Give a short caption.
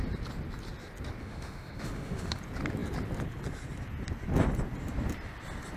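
Wind rumbling on the camera microphone, gusting unevenly.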